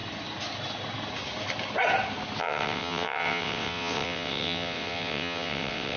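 A dog barking three times in quick succession, about one and a half to three seconds in, over a steady low background hum.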